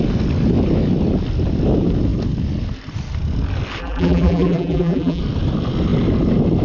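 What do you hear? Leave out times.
Wind rumbling over a GoPro's microphone during a fast mountain-bike descent, with tyre noise on a dry dirt trail and knocks from the Yeti SB5 full-suspension bike.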